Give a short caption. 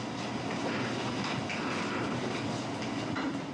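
Steady, noisy background of a crowded courtroom, with no clear speech and a few faint clicks or knocks.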